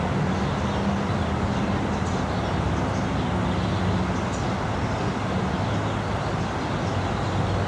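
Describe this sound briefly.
Steady low mechanical hum under background noise.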